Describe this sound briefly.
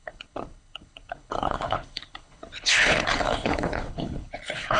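Paper pages and cover of a large hardback picture book rustling and scraping as it is handled and shut.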